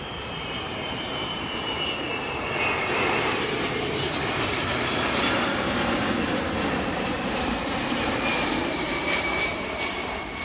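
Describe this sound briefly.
Jet airliner on approach to land flying past.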